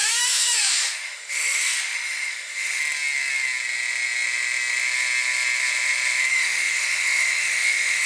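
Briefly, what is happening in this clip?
Tamiya TGX's small two-stroke glow-fuel (nitro) engine running with a high, buzzing idle.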